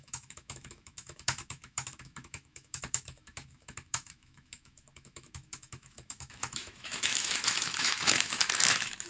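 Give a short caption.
Typing on a MacBook Air laptop keyboard: irregular runs of soft key clicks.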